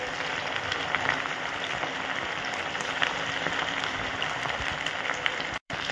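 Masala-marinated chicken pieces deep-frying in hot oil in a kadai: a steady crackling sizzle with small pops, cut off briefly near the end.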